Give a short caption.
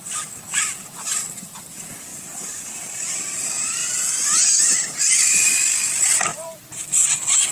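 Brushless electric motor of a Losi LST 2 RC monster truck whining up in pitch in repeated bursts of throttle, with tires scrabbling in loose sand and short clattering knocks from the chassis and suspension as it drives over and lands off sand piles.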